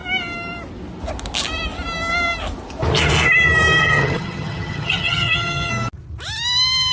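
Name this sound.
cat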